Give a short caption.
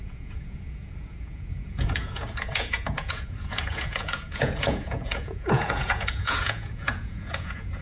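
Wires and a small plastic connector being handled and fed through a garage door opener's metal frame.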